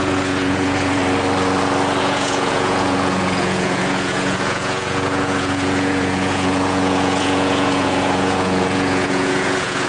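Toro 22-inch walk-behind rotary mower running steadily while cutting grass, a steady engine hum under a broad hiss.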